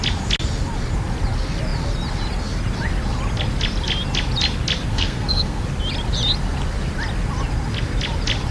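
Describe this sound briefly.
A bird calling repeatedly.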